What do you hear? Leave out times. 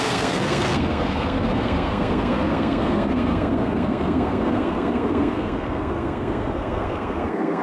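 Concorde's Olympus 593 turbojets at full takeoff power with reheat: a steady jet roar as the aircraft lifts off and climbs away.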